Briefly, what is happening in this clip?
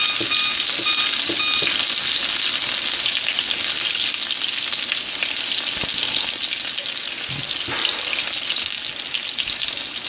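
Breaded fish fillets frying in shallow oil in a nonstick skillet: a steady, dense sizzle with scattered crackles and pops.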